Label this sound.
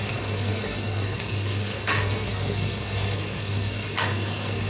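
spatula on pot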